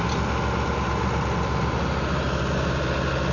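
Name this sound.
tractor engine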